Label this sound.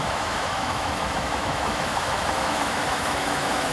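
earthmoving machinery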